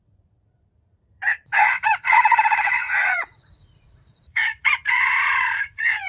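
Red junglefowl rooster crowing twice, about three seconds apart. Each crow opens with a couple of short notes, then holds a call that drops away at the end.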